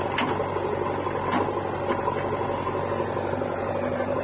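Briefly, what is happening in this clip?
Diesel engines of a JCB 3DX backhoe loader and a tractor running steadily.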